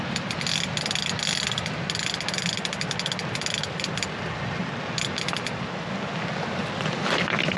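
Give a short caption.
Fishing reel being wound in short spells, a rapid ratchety clicking, on a beach rod that has just shown a bite.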